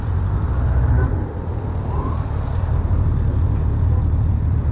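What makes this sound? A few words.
motorcycle engine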